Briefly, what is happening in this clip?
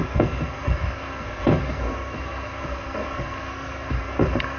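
Fingertip taps and handling knocks on an iPad 2, about ten sharp, irregular taps while its home screens are swiped through, over a faint steady hum.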